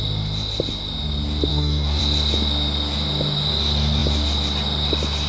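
Crickets chirring steadily at night over a low, even hum, with faint slow footsteps on asphalt.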